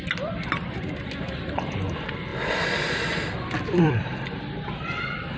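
A person eating by hand, with scattered sharp mouth clicks and lip smacks, a hissing breath lasting about a second around two seconds in, and a short falling vocal sound shortly before the end.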